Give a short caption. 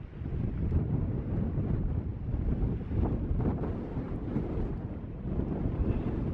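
Strong gusting wind buffeting the microphone.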